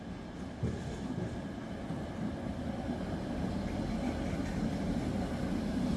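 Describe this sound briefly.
Electric trams rolling over street track.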